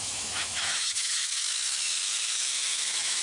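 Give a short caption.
Compressed air hissing hard from an air compressor blow gun aimed at a fidget spinner.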